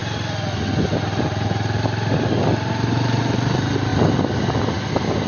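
Motorcycle engine running at a steady low speed on a rough off-road track, with frequent short knocks and rattles as the bike goes over bumps.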